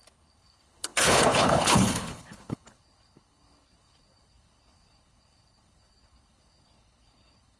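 A sudden loud clatter of junked mower metal being struck and shaken about half a second in, rattling off over about a second and a half. After it there is only a faint steady high tone with a few faint chirps.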